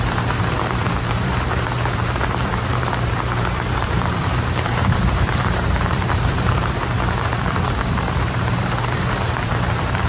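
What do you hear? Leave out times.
Steady rain falling.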